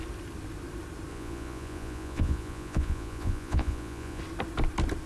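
Typing on a computer keyboard: about eight separate keystrokes, irregularly spaced, from about halfway in to near the end, over a faint steady hum.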